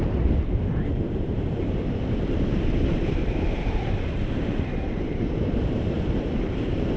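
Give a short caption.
Airflow from a paraglider in flight buffeting a handheld camera's microphone.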